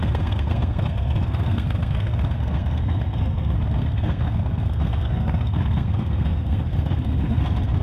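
Harley-Davidson motorcycle engine running steadily, a loud, constant low engine sound with no change in speed.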